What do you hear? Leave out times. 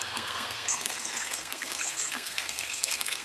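A thin stream of water pouring steadily from a pipe into a partly filled pool, splashing and trickling. Birds chirp now and then above it.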